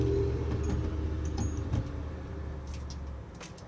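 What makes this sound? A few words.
hand tools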